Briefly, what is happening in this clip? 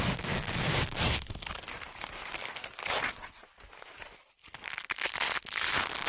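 Velcro hook-and-loop strips being pulled apart by hand again and again.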